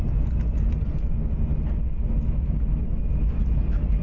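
Steady low rumble of a Shinkansen bullet train running.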